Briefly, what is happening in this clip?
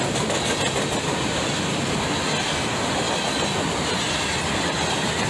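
Freight cars of a passing CSX train rolling by at track level: steel wheels running on the rails in a loud, steady rumble and clatter.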